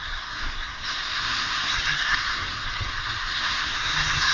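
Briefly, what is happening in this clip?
Snowboard sliding and carving down groomed snow: a steady scraping hiss from the board on the snow, with a low rumble beneath.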